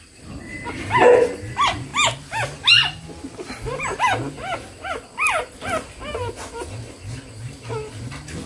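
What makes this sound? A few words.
puppy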